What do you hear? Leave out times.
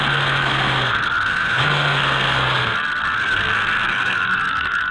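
Motorcycle engine running while riding, its pitch slowly falling as the bike slows, under heavy wind noise on the microphone.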